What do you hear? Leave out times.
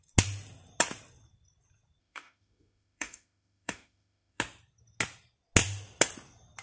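A series of about a dozen sharp knocks and taps at uneven intervals, a few of them louder with a short ringing tail.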